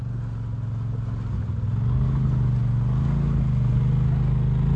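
Quad bike engine revving under load. It grows louder over the first two seconds, and its note rises and falls as the throttle works.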